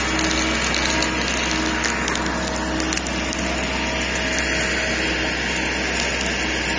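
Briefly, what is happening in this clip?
Fire truck engine and water pump running steadily, with a siren wailing faintly in the background.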